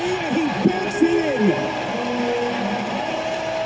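Televised basketball broadcast heard through a TV speaker: a commentator speaking over a steady arena crowd noise.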